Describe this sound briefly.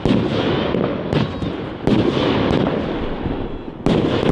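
Jorge Solaris 12-shot consumer fireworks cake firing.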